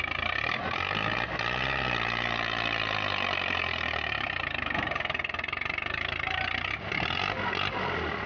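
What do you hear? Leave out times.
A farm tractor's diesel engine revving up and easing off again and again under heavy load as it strains to pull a trolley piled high with sugarcane, with a few brief knocks in between.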